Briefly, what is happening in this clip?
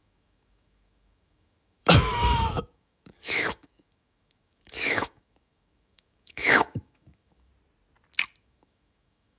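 Crunchy chewing and biting sounds matched to a goldfish eating food pellets.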